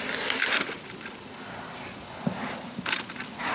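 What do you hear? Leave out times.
HO-scale model train: several sharp clicks as the EF81 electric locomotive's coupler meets the passenger coach's.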